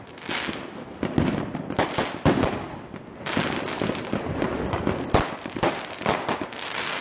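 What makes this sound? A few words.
fireworks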